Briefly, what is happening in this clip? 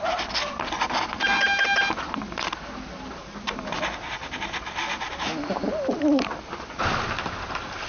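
Domestic pigeons of the Romanian gulerați (ruffled-collar) type cooing.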